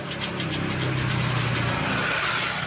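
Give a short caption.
Sandpaper on a hand sanding block rubbing back and forth over wet green primer filler on a car's body panel: a steady, rapid rasping scrub of wet sanding.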